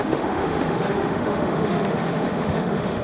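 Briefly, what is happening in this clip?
Skateboard wheels rolling over asphalt, a continuous rumble with scattered clicks and knocks as the wheels cross cracks and rough patches.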